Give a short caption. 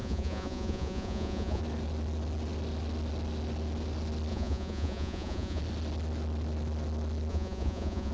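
Steady drone of a light aircraft's engine and propeller, heard from inside the cabin in cruise flight, a loud low hum with fixed higher tones over it.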